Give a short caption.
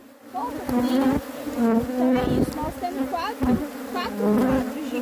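Swarm of honeybees buzzing around an opened beehive. Individual bees fly close past and rise and fall in pitch over a steady hum, with a few knocks.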